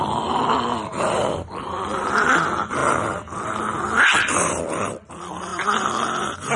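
Small dog growling in long runs with brief breaks, guarding a chew from the hand petting its head.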